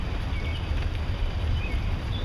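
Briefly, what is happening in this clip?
Night storm ambience: a steady low rumble under an even hiss.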